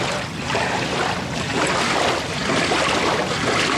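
River water lapping and splashing at the shoreline in an irregular wash, with some wind.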